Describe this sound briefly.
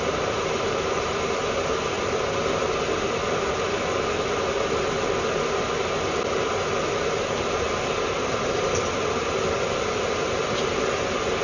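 Steady hiss of thick curry sauce bubbling and sizzling in a frying pan over a gas flame, simmering until the oil rises.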